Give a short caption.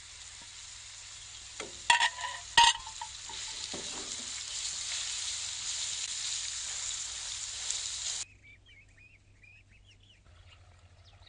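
Minced meat and onions frying in hot oil in a nonstick pan: a steady sizzle, with a metal spoon scraping and knocking against the pan as the meat is pushed in and stirred.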